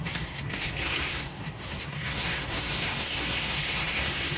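Adhesive silk-screen transfer sheet being peeled slowly off a painted wooden cutout: a long soft peeling rustle that grows louder toward the end.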